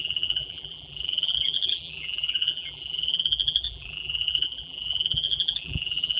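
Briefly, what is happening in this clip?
Chorus of spring peepers.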